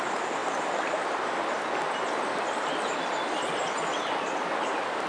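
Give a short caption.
Shallow river water running over a stony, pebbled bed: a steady, even rushing of water. Faint high chirps sound a few times over it.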